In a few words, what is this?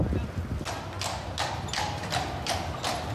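horse hooves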